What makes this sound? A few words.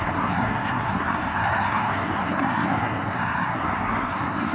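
floodwater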